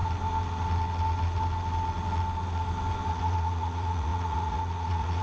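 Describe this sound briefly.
Cessna 150J's Continental O-200 engine and propeller droning steadily in flight, heard from inside the small cockpit, with a steady high-pitched whine over it.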